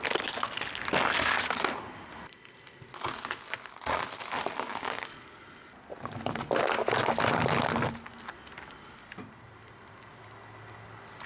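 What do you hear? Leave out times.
A car tyre rolling over plastic toys and crushing them.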